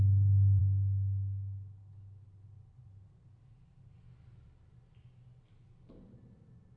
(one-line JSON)
{"title": "vianden, trinitarier church, mass", "date": "2011-08-09 20:40:00", "description": "Inside the church witnessing an evening mass. The sound of the organ and the singing of the community. Finally a short prayer by Dechant Feltes.\nVianden, Trinitarier-Kirche, Messe\nIn der Kirche während einer Abendmesse. Das Geräusch der Orgel und das Singen der Kirchengemeinschaft. Am Schluss ein kurzes Gebet vorgetragen von Dechant Feltes.\nVianden, église de la Sainte-Trinité, messe\nDans l’église pendant la messe du soir. Le bruit de l’orgue et le chant de la communauté paroissiale. Pour finir, une courte prière récitée par Dechant Feltes.\nProject - Klangraum Our - topographic field recordings, sound objects and social ambiences", "latitude": "49.93", "longitude": "6.20", "altitude": "240", "timezone": "Europe/Luxembourg"}